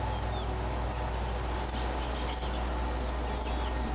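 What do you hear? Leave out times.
Late-summer evening insect chorus: a steady, finely pulsing high-pitched trill of crickets, over a low steady hum.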